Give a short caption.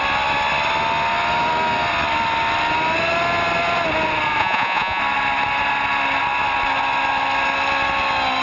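Onboard sound of a sport motorcycle's engine at high revs under racing load, its pitch rising as it accelerates and dropping as it slows.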